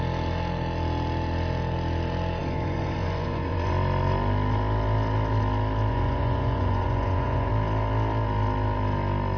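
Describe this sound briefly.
1948 Evinrude Sportsman 1.5 hp two-stroke outboard motor running steadily under way.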